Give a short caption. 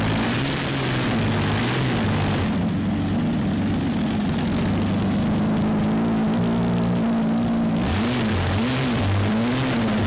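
V12 tank engine on a test stand starting up: a short crank.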